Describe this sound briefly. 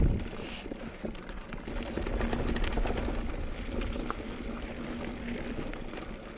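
Mountain bike riding down a dirt trail.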